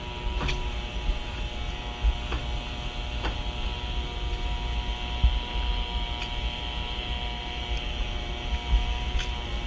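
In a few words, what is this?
machine hum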